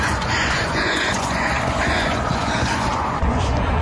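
Footsteps crunching on a dirt hiking trail as people walk uphill, with faint outdoor noise behind them; the sound changes about three seconds in.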